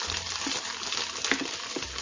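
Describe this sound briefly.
Chicken wings, shallots, ginger and garlic frying in oil in a wok: a steady sizzle with fine crackling.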